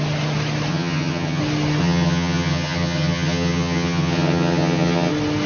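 Wood-chip processing line running steadily: belt conveyor and hammer mill machinery giving an unchanging low hum with higher overtones over a dense rushing noise.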